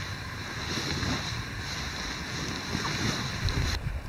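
Wind noise on the microphone: a soft, unsteady rush with no distinct events.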